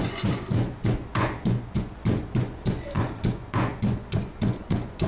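Pestle pounding in a mortar in a steady rhythm of sharp knocks, about three a second, crushing ginger for a soup.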